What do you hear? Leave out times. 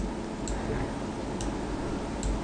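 About half a dozen faint, irregularly spaced clicks of computer input during work in a drawing program, over a low steady background hum.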